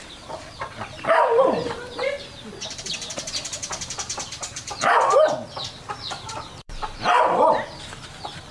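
Chickens squawking loudly in four short bursts, a few seconds apart. Between the first two comes a fast, high-pitched rattling buzz.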